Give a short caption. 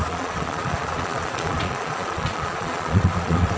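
Steady fan-like background hum with a low, uneven rumble, and a few faint chalk strokes on a blackboard as a word is written.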